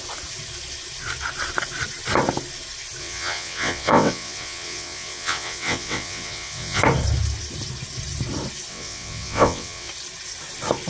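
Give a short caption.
Kitchen work during food preparation.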